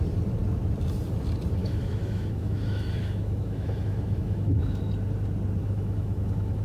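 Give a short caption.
Vehicle engine and road rumble heard from inside the cab while driving slowly.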